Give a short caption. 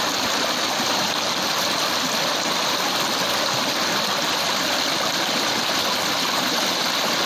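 Shallow rocky stream, a steady rush of flowing water.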